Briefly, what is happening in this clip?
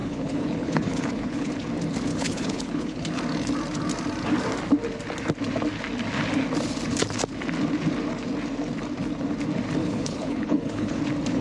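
A Canyon Lux Trail cross-country mountain bike being ridden along a dirt forest trail: a steady rush of tyres rolling and wind on the microphone. Now and then there are short louder hisses of grit under the tyres and a few clicks and rattles from the bike.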